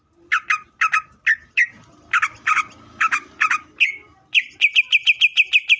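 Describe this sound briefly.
Cucak ijo (greater green leafbird) singing.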